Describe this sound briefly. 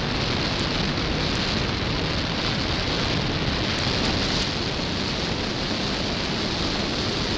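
A loud, steady rush of wind over the microphone of a small camera mounted on a radio-controlled model Cessna Corvalis in flight, with the noise of its spinning propeller mixed in.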